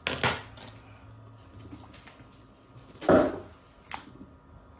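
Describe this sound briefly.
Clear plastic packaging crinkling and tearing as it is pulled off a dual-ended nail liner brush, with scattered small clicks.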